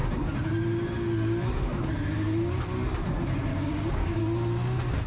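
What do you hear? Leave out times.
Heard from inside the cockpit: a Nissan S14 drift car with a 2JZ straight-six revving up and down constantly through a drift run, with tyre squeal. In the later part the revs dip and climb in quick, short stabs.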